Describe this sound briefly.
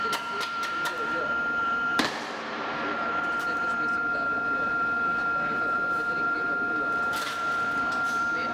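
Factory noise around a wire mesh welding machine: a steady high-pitched whine, people talking, and sharp metallic clatter from steel wires being handled on the feeding rack.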